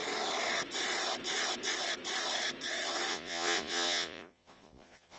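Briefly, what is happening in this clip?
A Korvet 74 wood lathe turning a wooden rod, with a hand-held turning tool cutting into the spinning wood.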